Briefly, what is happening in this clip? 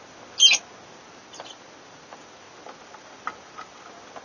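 Fischer's lovebirds calling inside the nest box.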